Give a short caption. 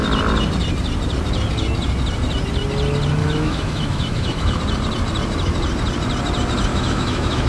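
Outdoor ambience of wind rumbling on the microphone, with distant birds calling.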